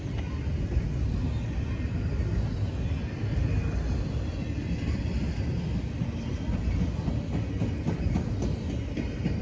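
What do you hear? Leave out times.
Double-stack intermodal freight train's container well cars rolling past: a steady rumble of wheels on the rails, with occasional sharp clicks.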